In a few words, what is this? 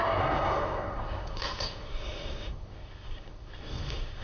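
gunshot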